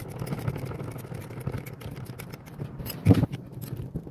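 Light, irregular clicking and handling noises from hand work on a car's steering wheel and column, with a louder knock about three seconds in.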